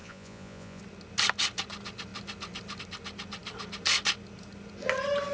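Handling noise close to the microphone: two short knocks with a run of rapid, evenly spaced clicks between them, over a low steady hum. A brief high-pitched sound rises near the end.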